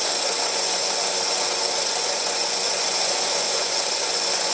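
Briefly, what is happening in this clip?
Film projector running with a steady mechanical whir and hum that never changes in level.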